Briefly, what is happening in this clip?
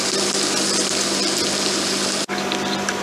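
Hot oil sizzling steadily and faintly in a miniature steel frying pan as pakoras are lifted out, with a few light clicks over a low steady hum.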